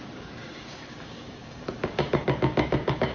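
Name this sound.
spatula stirring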